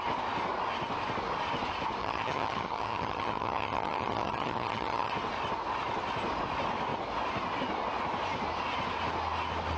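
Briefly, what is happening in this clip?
Coaches of an Indian Railways express train passing close by at speed, the wheels rattling over the rail joints in a fast, even clickety-clack.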